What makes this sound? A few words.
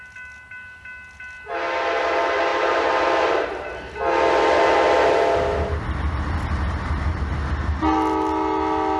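train horn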